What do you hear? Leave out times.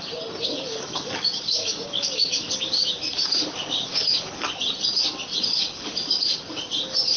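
Barn swallows twittering at the nest.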